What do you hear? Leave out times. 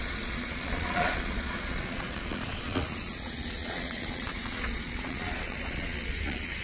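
Steady hiss of steam escaping from Southern Railway S15-class steam locomotive No. 825, with a few faint knocks.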